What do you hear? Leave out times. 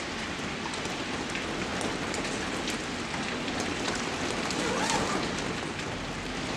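Rain falling steadily, an even hiss of many drops, with a few sharper ticks from single drops standing out here and there.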